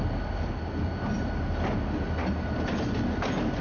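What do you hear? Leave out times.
Reading and Northern GP39RN diesel locomotives hauling a passenger train draw closer and pass by. The engines run with a steady low rumble, growing louder as the train nears. The wheels click over rail joints and switches and squeal faintly as the coaches roll past.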